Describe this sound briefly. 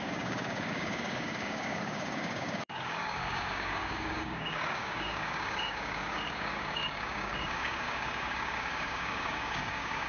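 Black Hawk helicopter running on the ground with its rotor turning: a steady, dense rush of rotor and turbine noise.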